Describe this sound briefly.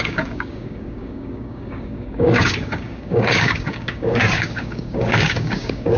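Consul 16 kg top-load washing machine agitating a small load of wool sweaters in low water, its agitator churning the water back and forth in repeated swishing strokes.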